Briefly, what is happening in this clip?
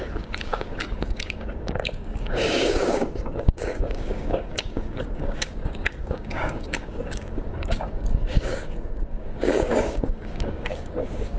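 Close-miked eating: biting and chewing skewered seafood, with wet mouth clicks throughout and several louder wet bursts.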